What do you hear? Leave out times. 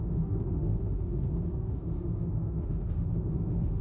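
Steady low rumble of car noise, heard from inside a Nissan Leaf ZE0 electric car.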